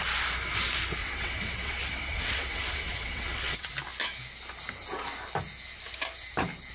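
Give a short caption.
Steady night-time hiss.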